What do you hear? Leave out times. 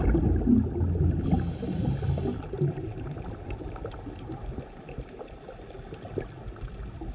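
Scuba diver breathing through a regulator underwater.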